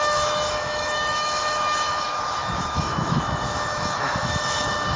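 Bixler 1 RC plane's electric pusher motor and propeller whining steadily in flight overhead. From about halfway through, low rumbling knocks, like wind or handling on the microphone, come in underneath.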